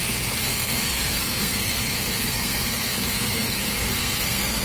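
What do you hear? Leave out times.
Compressed air hissing steadily out of the Eastwood Versa-Cut 60 plasma cutter's torch nozzle in test mode, blowing through the air-flow tester while the air pressure is set before cutting.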